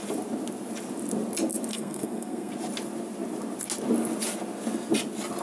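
Small handling noises of insulated wires and a plastic three-pin plug top being manipulated by hand: scattered light clicks and rustles over a steady background noise.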